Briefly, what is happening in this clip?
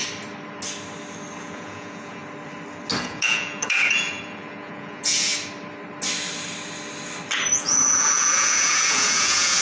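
Automatic CNC wood lathe.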